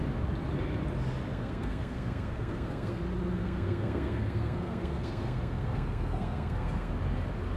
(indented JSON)
{
  "title": "Altstadt, Düsseldorf, Deutschland - Düsseldorf, K20, Entry Hall",
  "date": "2012-11-05 16:55:00",
  "description": "At the entry hall of the contemporary art museum K20. The sound of voices and steps reverbing in the open hallway with a small water pool.\nThis recording is part of the exhibition project - sonic states\nsoundmap nrw - topographic field recordings, social ambiences and art places",
  "latitude": "51.23",
  "longitude": "6.78",
  "altitude": "43",
  "timezone": "Europe/Berlin"
}